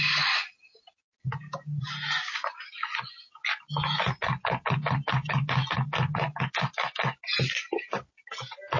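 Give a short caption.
Batter being beaten by hand with a utensil in a plastic tub.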